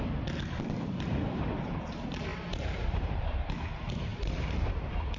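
Fireworks display: a rapid, irregular series of sharp bangs and pops from shells launching and bursting, over a continuous low rumble.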